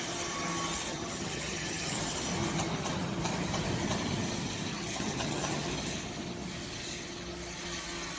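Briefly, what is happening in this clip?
SBJ-360 hydraulic metal-chip briquetting press line running: a steady low hum from the press's hydraulic power unit under the scraping rattle of metal chips on the feed conveyor.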